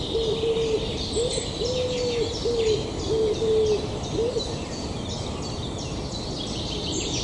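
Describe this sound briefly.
Woodland birdsong.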